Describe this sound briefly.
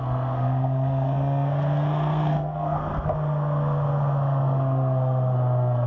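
Motorcycle engine under way, heard from the bike with wind rushing over the microphone.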